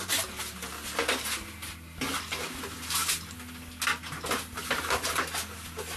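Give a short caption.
Irregular clattering and knocking of objects being moved and set down while someone rummages for a magnifier in the workshop, over low steady background tones.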